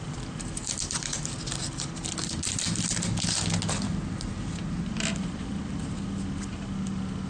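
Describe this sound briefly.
Foil trading-card packs being torn open and their wrappers crinkled, in clusters of sharp tearing and rustling.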